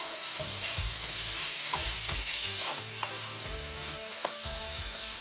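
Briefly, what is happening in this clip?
Chicken, yardlong beans and red curry paste sizzling in a hot nonstick pan while being stirred, a steady frying hiss with the stirring utensil scraping and tapping against the pan.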